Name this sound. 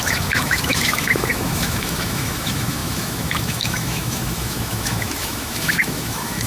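duck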